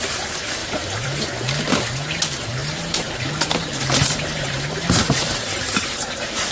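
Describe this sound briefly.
Hands of green bananas being cut off the stalk with a knife.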